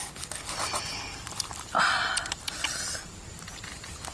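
A cleaver cutting into a whole grilled fish with charred skin: scattered crisp clicks and knocks of the blade through the skin and bones, with a short hissing rush about two seconds in.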